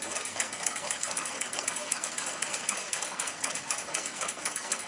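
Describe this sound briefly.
Fast, steady mechanical clicking with no pauses.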